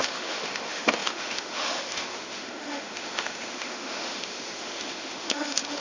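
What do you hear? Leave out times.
Steady hum of insects, with scattered sharp crackles of dry leaves being handled.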